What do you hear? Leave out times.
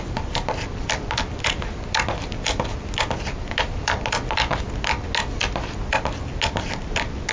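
Sticky slime being kneaded and folded by hand, giving irregular sharp clicks and pops as it is squeezed, stretched and pressed.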